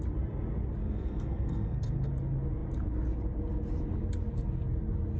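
Steady low rumble with a faint constant hum under it, dotted with small sharp clicks of a metal spoon and chewing as boiled balut is eaten. Just at the end a high, wavering cry starts.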